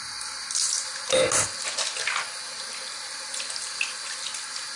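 Water running steadily from a faucet onto a soap bar in a ceramic sink, with a short knock about one and a half seconds in and a few lighter taps.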